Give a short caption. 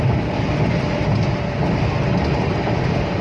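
Volkswagen Vento's 1.6 TDI diesel engine held steady at about 3,000 rpm during a turbocharger adaptation run, heard from inside the cabin.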